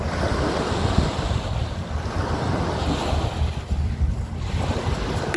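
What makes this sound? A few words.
ocean waves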